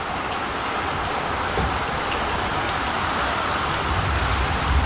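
Steady rain falling on a tiled roof and wet paved courtyard, growing heavier, with scattered drips. A low rumble builds near the end.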